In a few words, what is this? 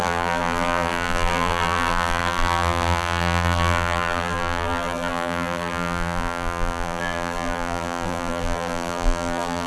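background noise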